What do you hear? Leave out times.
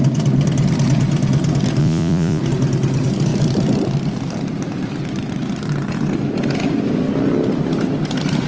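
Harley-Davidson touring motorcycle's V-twin engine idling steadily through its chrome exhaust, with an even pulsing note.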